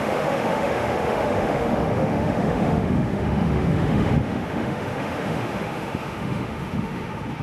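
Ilyushin Il-14T's two Shvetsov ASh-82T radial piston engines running on the ground, then shut down about halfway through. The sound falls away as the propellers slow and wind down.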